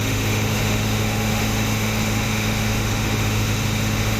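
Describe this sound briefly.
Motorbike engine fitted in a small Suzuki ST20 van, running steadily while the van drives and heard from inside the cabin.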